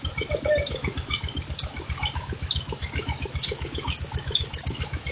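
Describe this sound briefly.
Tubewell water gushing from an outlet pipe and splashing onto a woven cot.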